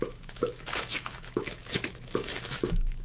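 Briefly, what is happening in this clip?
Foil baseball-card packs being torn open and crinkled by hand, a continuous run of crackling rustles.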